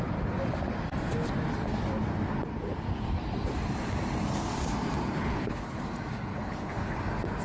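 Steady outdoor street noise: a low rumble of wind on a phone microphone and road traffic, with two sharp knocks, about two and a half and five and a half seconds in, typical of the phone being handled.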